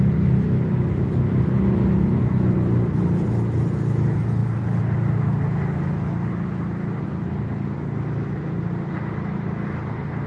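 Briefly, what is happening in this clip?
Steady traffic noise.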